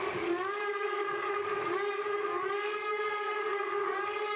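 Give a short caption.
Steam locomotive whistle blowing one long, continuous blast, a chord of several pitches, its pitch sagging and sliding back up a few times as the whistle is worked.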